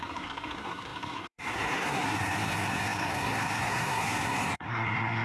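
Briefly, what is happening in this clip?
Farm tractor diesel engines running steadily while tractors chained together work to free one stuck in deep mud.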